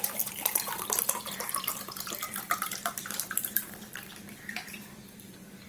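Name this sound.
pouring water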